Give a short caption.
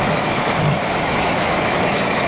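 Homemade wood lathe running steadily while a hand-held turning chisel cuts into a spinning wooden bowl blank: a continuous rasping cut over the motor and spindle noise, with a steady high whine.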